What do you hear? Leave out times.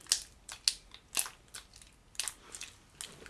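Slime being kneaded and stretched by hand, making irregular wet clicks, squelches and pops.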